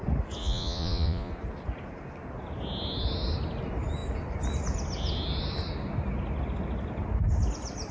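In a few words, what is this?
songbird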